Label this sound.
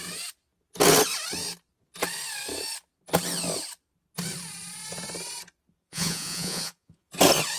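cordless driver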